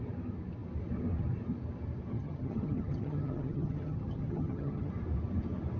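Steady low rumble of a car travelling at highway speed, with road and tyre noise, heard from inside the cabin.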